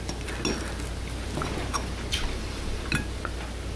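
A few faint, sparse clicks of a metal fork against a ceramic plate as a slice of fried Spam is speared and lifted.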